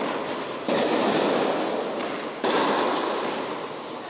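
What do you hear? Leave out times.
Tennis ball struck back and forth in a rally.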